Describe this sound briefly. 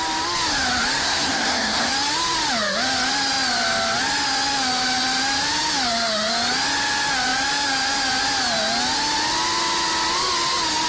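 FPV quadcopter's brushless motors and propellers whining, heard close from the drone's own onboard camera.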